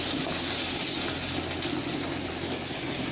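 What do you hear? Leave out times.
Water splashing and dripping as soaked rice is scooped out of its soaking water with a wire skimmer and drained. There are scattered small clicks.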